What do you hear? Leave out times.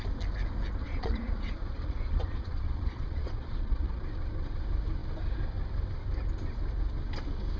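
A duck quacking over a steady low rumble.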